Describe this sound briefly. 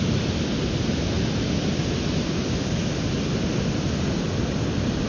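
Steady, even rushing of surf and wind, with no other distinct sound standing out.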